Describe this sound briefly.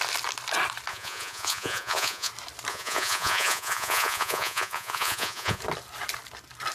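Plastic packaging rustling and crackling as it is handled and worked open by hand, with irregular small clicks and crackles throughout.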